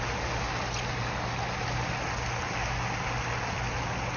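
Steady outdoor background noise: an even hiss with a constant low hum underneath, no distinct events.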